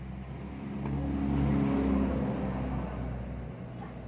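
A motor vehicle passing close by, its engine note swelling to a peak about two seconds in and then fading away.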